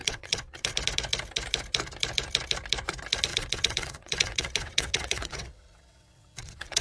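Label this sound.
typewriter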